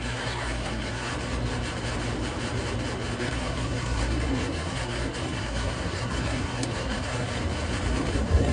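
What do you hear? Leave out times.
Air-conditioning unit running with a steady hum, and now and then a bite into watermelon.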